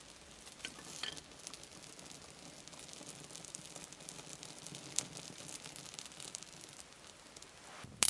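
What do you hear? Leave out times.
A small fire crackling.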